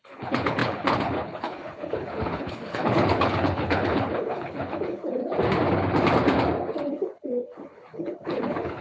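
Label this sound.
pigeon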